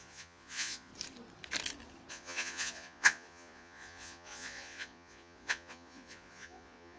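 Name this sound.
knife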